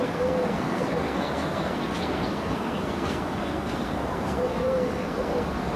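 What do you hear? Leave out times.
Park ambience.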